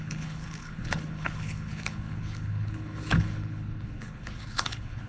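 Hands pressing and smoothing duct tape onto the molded foam cup of a bra: soft rustling with a few scattered sharp clicks and crinkles, over a steady low hum.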